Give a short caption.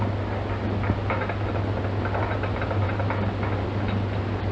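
Ice clicking faintly in a large glass as it is stirred, over a steady low hum.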